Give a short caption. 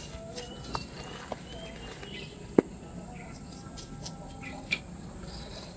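A kitchen knife and hands working in dry, coarse potting medium.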